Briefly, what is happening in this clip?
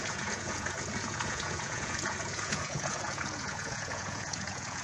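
Water jetting from a PVC pipe into a shallow pool.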